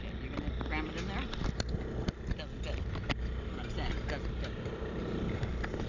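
Handling noise of an action camera being gripped and pushed into a holder: repeated sharp clicks, knocks and rubbing against the camera body, over a steady low rumble, with voices.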